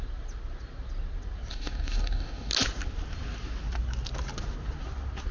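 Footsteps crunching on a dirt lane over a low rumble of wind, with one sharp, loud snap about two and a half seconds in.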